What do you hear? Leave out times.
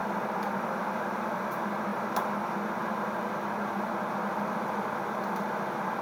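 Pot of mushrooms at a steady boil on a lit gas burner: a continuous, even rushing and bubbling noise, with a few faint clicks.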